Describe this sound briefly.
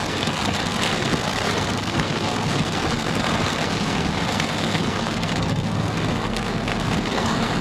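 Heavy, wind-driven rain drumming steadily on a car's windshield and roof, heard from inside the moving car, with a steady low rumble of the car's engine and tyres underneath.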